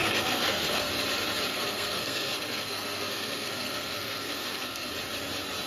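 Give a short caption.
Sansui mixer grinder grinding chopped tomatoes into a puree in its steel jar. A few knocks as the jar is set on the base.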